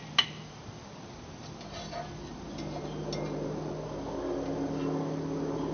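Metal tongs clinking against a plate and the grill grate as meat is moved from grill to plate: two sharp, ringing clinks about a third of a second apart at the start, then a few lighter taps, over a steady low hum.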